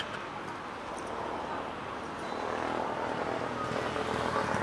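Motorcycle engine running, with steady road noise, growing slightly louder about halfway through.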